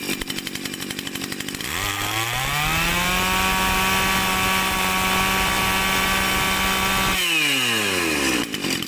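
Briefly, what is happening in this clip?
Mitsubishi T140 brush cutter's small 23 cc two-stroke engine starting up, idling.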